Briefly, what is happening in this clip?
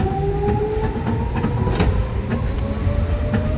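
Seibu 2000 series electric train pulling away and accelerating, heard inside the car.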